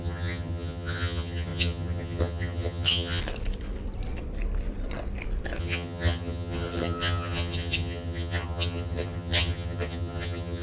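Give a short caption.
Close-miked chewing and biting of fried chicken: steady mouth sounds broken by many short crunches of the breaded coating.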